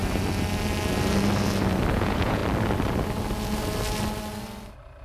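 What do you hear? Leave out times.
A light aircraft's engine drones steadily under loud wind rush.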